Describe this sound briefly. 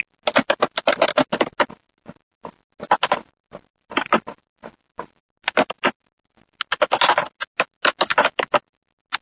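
Computer keyboard typing.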